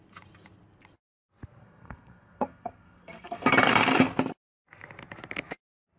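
Handling noise from art supplies being picked up and moved in the hand, in short separate stretches with small clicks and scrapes. The loudest is a rustling, scraping burst about three and a half seconds in.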